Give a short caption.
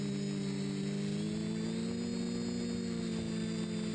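Quadcopter's electric motors and propellers humming steadily, picked up by the onboard camera, the pitch shifting a little as the throttle changes.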